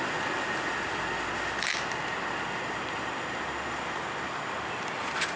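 Steady, even rumble of a passenger train running away through the station, with a sharp click about one and a half seconds in and a smaller one near the end.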